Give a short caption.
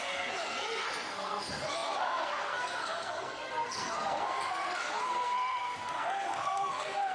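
Sounds of a basketball game in a gymnasium: a basketball bouncing on the court floor, sneakers squeaking, and indistinct voices of players and spectators.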